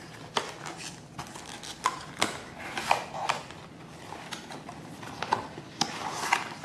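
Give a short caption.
Small cardboard box being opened by hand: irregular rustles, scrapes and sharp clicks of cardboard and paper as the tray, a pouch and the paper inserts are pulled out.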